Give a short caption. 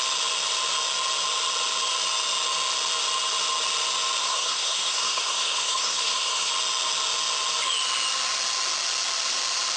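A motor-driven machine running loudly and steadily, with several steady whine tones over a hiss.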